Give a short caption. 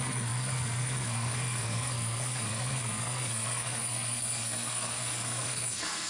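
A Volvo FH truck's diesel engine runs hard under load, pulling a weight-transfer sled.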